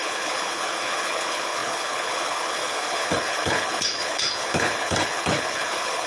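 Hammer striking a nail held in tongs against a 9-pound cast iron hobby anvil: seven quick, sharp blows, about three a second, starting about three seconds in. It is an attempt to cut the nail's tip off over the anvil's edge.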